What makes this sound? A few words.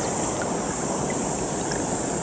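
stream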